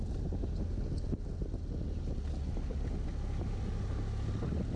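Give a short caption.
BMW F 800 GS Adventure's parallel-twin engine running as the motorcycle is ridden, with wind buffeting the microphone. The engine note holds steady.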